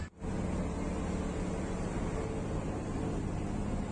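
Steady engine and road noise of a moving bus, heard from inside the cabin, with a brief dropout about a third of a second in.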